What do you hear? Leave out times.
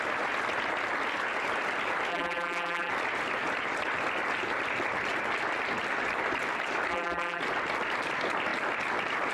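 Audience applauding: dense, steady clapping that holds at one level.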